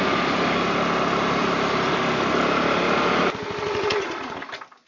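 Motor scooter being ridden along a road: steady engine and road noise that changes and thins about three and a half seconds in, then fades out near the end.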